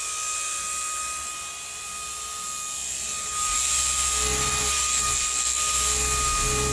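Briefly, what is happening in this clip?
Small electric motor of a battery-powered toy gadget running with a steady high whine and a whirring hiss.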